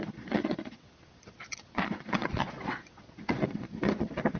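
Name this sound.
screwdriver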